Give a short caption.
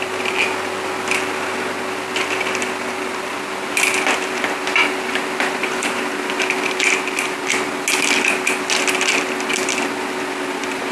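Toy pinwheel clicking and rattling as a cat bites and bats at it: irregular sharp clicks in clusters with short pauses, over a faint steady hum.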